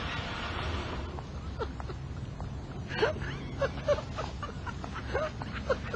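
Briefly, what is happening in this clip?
A car engine idling with a low, steady rumble.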